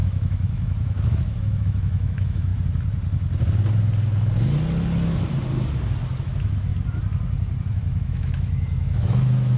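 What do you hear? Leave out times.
Snorkeled mud ATV engine revved up and down over and over.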